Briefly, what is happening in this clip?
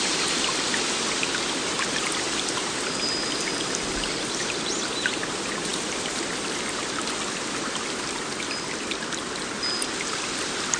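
Stream running steadily over rocks.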